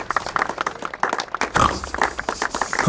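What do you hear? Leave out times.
A person's voice laughing and making wordless vocal sounds, starting abruptly, mixed with scattered short clicks and rustles.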